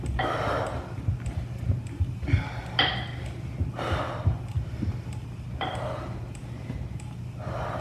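A woman breathing hard from exertion while pedalling and pressing dumbbells, with a breathy exhalation every second or two over a steady low hum.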